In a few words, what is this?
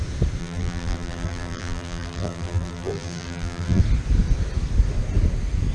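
wind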